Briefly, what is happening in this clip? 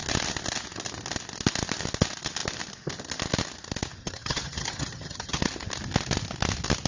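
Ground fountain fireworks spraying sparks.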